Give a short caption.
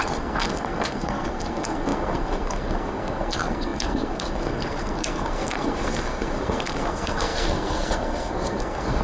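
Close-miked chewing of fried tofu, with many small wet mouth clicks and smacks.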